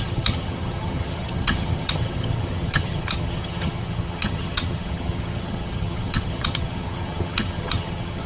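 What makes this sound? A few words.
computer mouse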